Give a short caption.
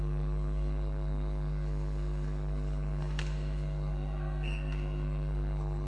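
Steady electrical hum with many evenly spaced overtones, the loudest sound throughout. A few faint sharp knocks come through now and then.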